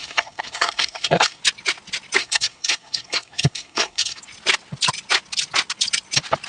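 Old aquarium compost substrate tipped from a bucket into a glass tank with a shallow layer of water: an irregular run of sharp clicks and patters as clumps and grains land on the glass and in the water.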